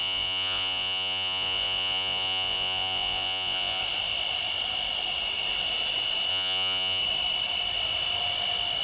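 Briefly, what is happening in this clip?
Crickets calling in a faint, steady high trill.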